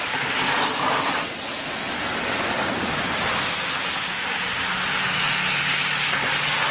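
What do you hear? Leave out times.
Freeway traffic on rain-soaked pavement: a steady hiss of tyres spraying through standing water.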